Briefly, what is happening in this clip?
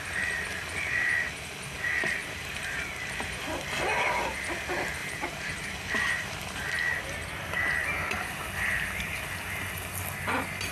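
Hot oil sizzling as lachha pakoras deep-fry in an iron karahi, with occasional sharp clicks of a metal slotted spoon against the pan. Birds call repeatedly with short calls in the background.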